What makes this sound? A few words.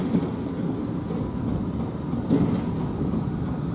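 traffic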